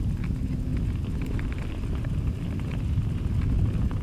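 Mountain bike riding over a dirt and gravel trail: steady low wind and tyre noise on the camera's microphone, with frequent small clicks and rattles from the bike jolting over bumps.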